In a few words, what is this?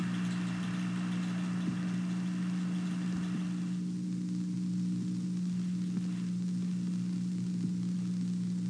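mains hum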